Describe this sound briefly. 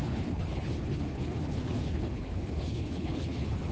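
Empty autorack freight cars rolling steadily past: a continuous rumble of steel wheels on rail, with clicks as the wheels cross rail joints.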